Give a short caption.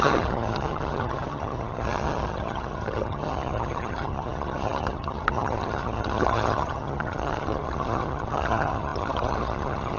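River water swishing and sloshing around the legs of a wader moving through the shallows.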